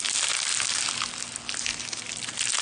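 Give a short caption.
Clear slime full of metallic sequins being squished, pressed and stretched by fingers, making a crinkly, crackling sound that comes in repeated swells as the hands work it.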